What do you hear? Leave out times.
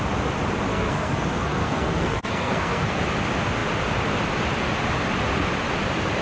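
Steady rushing of a waterfall's falling water.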